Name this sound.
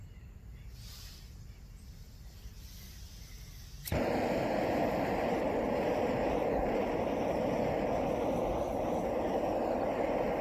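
gas stove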